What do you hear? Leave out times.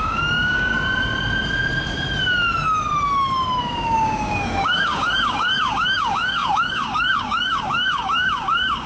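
Police siren on an unmarked Mercedes Vito van.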